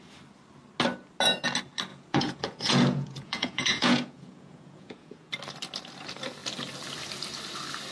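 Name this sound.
metal parts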